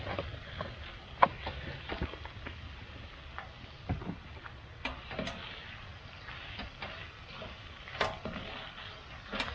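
Mushrooms and sausage frying in a cast iron pan, a faint steady sizzle as the mushrooms cook down, with scattered sharp clicks and scrapes of a utensil against the pan; the loudest click comes about one and a half seconds in.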